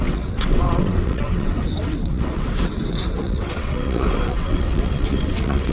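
Street-market ambience: indistinct voices of passers-by and a few footsteps and clicks on stone paving over a steady low rumble.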